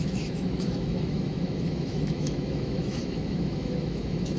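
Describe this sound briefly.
Steady low rumble inside an Airbus A320 cabin as the jet taxis slowly to the gate, its engines at idle and the cabin air running, with a few faint clicks.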